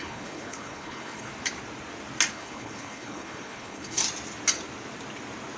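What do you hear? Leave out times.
Metal spoon clinking and tapping against an aluminium cooking pot as chicken korma is spooned onto layered rice: about six sharp, irregular clinks.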